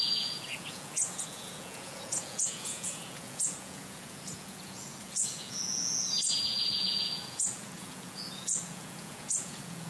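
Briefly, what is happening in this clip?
Birdsong ambience.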